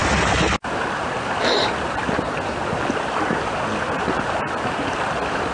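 Steady rushing of a flood-swollen creek flowing past a culvert pipe. It drops out for an instant about half a second in, and faint footsteps on gravel tick over it.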